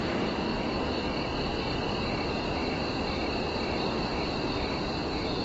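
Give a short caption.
Crickets chirping in a night field: a steady high trill.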